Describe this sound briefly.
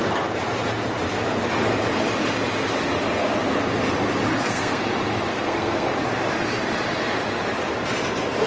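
Double-stack intermodal freight train's container well cars rolling past on a curve: a steady, loud rumble and rattle of steel wheels on the rails.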